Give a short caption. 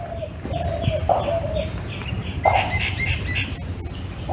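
Insects keep up a steady, high-pitched drone.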